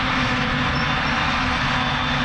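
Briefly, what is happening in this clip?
Claas Jaguar 940 self-propelled forage harvester working in grass, its engine and chopper running steadily at full load with a constant drone and whine.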